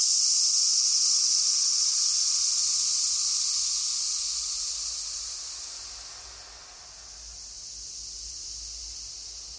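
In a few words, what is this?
hiss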